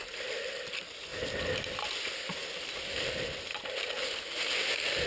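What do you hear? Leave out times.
Tall grass and brush rustling and crunching as it is pushed through and cut with a hand-held knife.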